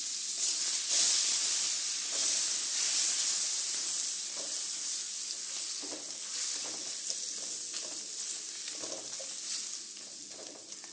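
Sliced onions, garlic, peppercorns and a bay leaf sizzling in hot butter in a hammered stainless-steel kadai, with a slotted spatula scraping and stirring against the metal. The sizzle slowly fades, and there is a sharp tap near the end.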